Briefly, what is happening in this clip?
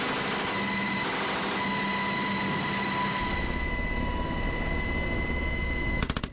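Helicopter cabin noise: a steady turbine whine and rotor din.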